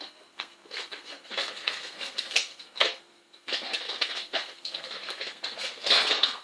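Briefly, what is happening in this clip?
Plastic packet of shredded mozzarella crinkling and rustling in quick, irregular crackles as more cheese is shaken out over the dish.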